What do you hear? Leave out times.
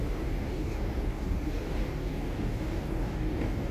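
Steady low rumble of the ferry MV Blue Puttees under way, mixed with wind buffeting the microphone.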